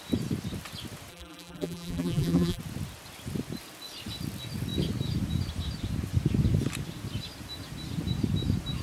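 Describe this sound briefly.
A low buzzing hum that swells and fades several times.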